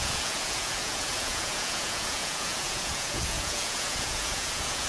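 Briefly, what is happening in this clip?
Heavy cyclone rain pouring steadily.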